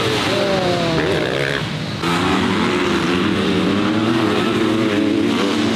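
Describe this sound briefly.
Several motocross dirt bikes running on a track, their engines revving hard. The pitch keeps rising and falling as the bikes accelerate, shift and back off, with several bikes overlapping at once.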